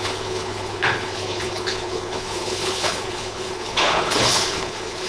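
Crisp baked lahmacun flatbreads being handled and set down on a slatted wooden rack and on a stack: a few light knocks and slaps, the loudest about four seconds in, over a steady low hum.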